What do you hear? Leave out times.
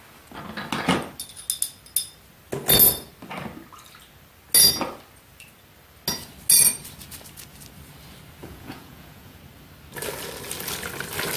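Small metal shock-absorber parts clinking and knocking against a plastic tub and a wire-mesh strainer.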